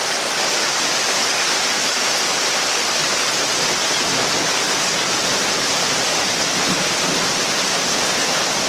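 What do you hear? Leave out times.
Heavy hailstorm: hail and rain pelting down in a steady, dense, unbroken noise.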